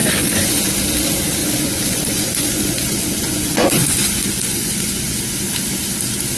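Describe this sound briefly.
Diced potatoes sizzling steadily in oil in a frying pan, with a few sharp knocks and clinks of kitchenware over it.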